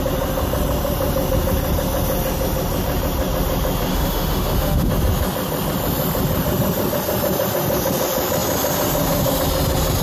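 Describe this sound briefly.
The diesel engine of a 1992 Volvo FL10 tipper truck idling steadily, with a few short knocks along the way.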